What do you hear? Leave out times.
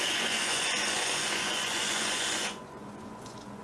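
Aerosol whipped-cream can spraying cream.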